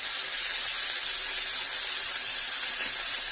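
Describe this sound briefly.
Pieces of brinjal (eggplant) frying in oil in a steel pan, a steady high sizzle.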